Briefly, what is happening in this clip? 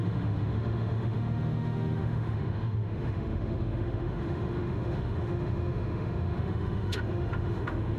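Mercedes-Benz Actros truck engine running inside the cab while driving, its pitch rising and falling.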